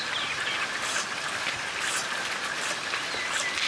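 Outdoor rural ambience: a few faint short chirps over a steady high hum and hiss, with a brief rustling noise near the end.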